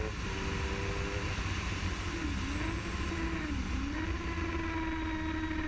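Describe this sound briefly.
Honda CBR1000SP Fireblade's inline-four engine at hard throttle on track.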